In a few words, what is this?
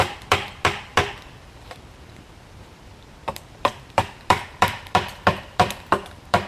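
hatchet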